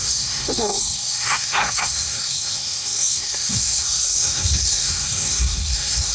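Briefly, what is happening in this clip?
Steady high-pitched insect chorus.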